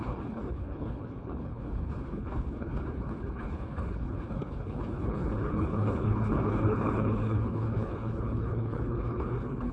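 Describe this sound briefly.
A train of 1917 Lo-V subway cars passing close by on elevated track.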